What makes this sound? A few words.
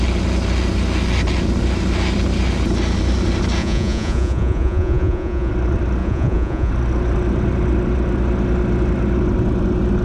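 welding arc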